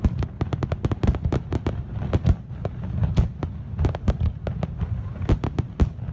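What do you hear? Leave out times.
Professional fireworks display: aerial shells bursting in a rapid, unbroken barrage of bangs and cracks over a deep rumble.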